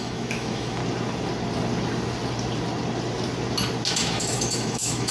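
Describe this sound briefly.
A plastic spice jar of ground cinnamon being shaken and tapped over a plastic mixing bowl.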